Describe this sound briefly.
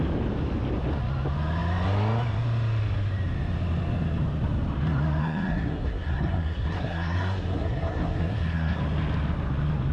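Honda CB650R's inline-four engine heard from the saddle, its revs rising and falling repeatedly under the throttle at low speed.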